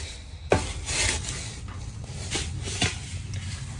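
Dry chopped lucerne (alfalfa chaff) being scooped and rustled, with a sharp knock under a second in and two lighter knocks near the end, over a steady low rumble.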